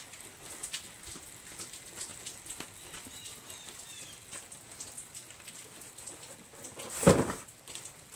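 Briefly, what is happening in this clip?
Old engine oil dripping and trickling from a tipped-over Briggs & Stratton Quantum mower engine into a plastic tub as the crankcase drains for an oil change, a faint patter of small drops.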